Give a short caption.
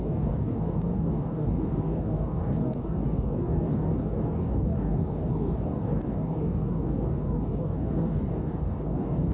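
Steady airliner cabin noise in flight: a constant rumble of engine and airflow with a low hum, and a few faint light clicks.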